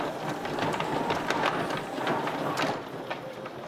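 Pressure washer's auto-retracting hose reel winding in a long hose: the hose drags and scrapes along the ground with a continuous clatter of clicks and knocks as it is pulled onto the reel.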